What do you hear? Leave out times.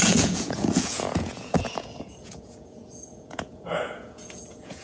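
Rustling and handling noise.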